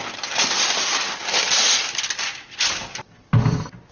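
Baking paper being pulled from its box and torn off, a dry crinkling rustle full of small crackles, followed by two dull knocks near the end.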